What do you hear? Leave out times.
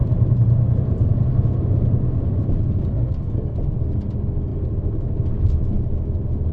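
Mitsubishi Fuso KL-MP35JM city bus with its naturally aspirated 12.9-litre 6M70 diesel engine running steadily, a low, even engine drone with no gear changes or rising revs, heard while the bus is under way.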